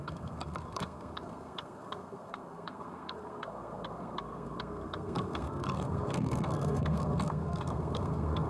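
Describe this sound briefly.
Ford Mondeo Mk3 on the move, its engine and road noise heard from inside the cabin as a steady low drone.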